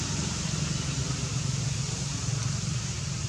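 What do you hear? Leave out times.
Steady wind rumble on the microphone under an even hiss.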